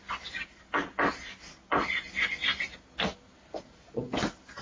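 Chalk writing on a blackboard: a series of short, irregular scratches and taps, with a few scattered light knocks later on.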